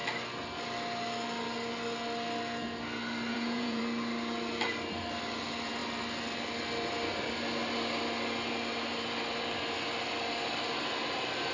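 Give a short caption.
Gallmeyer & Livingston Grand Rapids 560 surface grinder running steadily, its motors and hydraulic unit giving a continuous hum with a few held tones that grow stronger and weaker.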